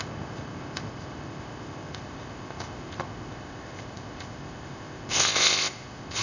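Small electric torque screwdriver's motor and gearbox whirring in two short runs as it drives a screw in a laptop's bottom case, the second run about twice as long as the first. A few faint clicks come before.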